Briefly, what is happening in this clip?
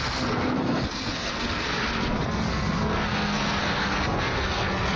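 Sport motorcycle engine running at cruising speed under heavy wind buffeting on the microphone.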